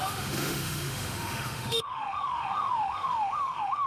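A wailing ambulance siren cuts in sharply halfway through. It sweeps down in pitch and snaps back up, about three times a second. Before it comes a dense, noisy street commotion.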